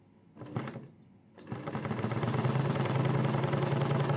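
Janome 802 domestic sewing machine doing free-motion zigzag (satin-stitch) embroidery at a narrow stitch width. After a short burst just over half a second in, it starts running fast and steadily at about two seconds in.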